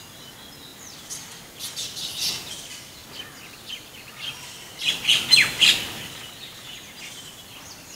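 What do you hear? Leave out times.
Birds chirping.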